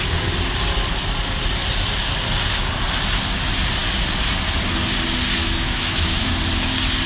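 Sausage frying in a pan on a stove: a steady sizzle over a low rumble.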